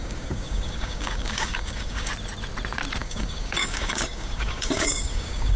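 Metal grilling skewers clinking and rattling against one another as they are picked up and handled: a run of short, sharp metallic clicks, the strongest ones ringing briefly, about four and five seconds in.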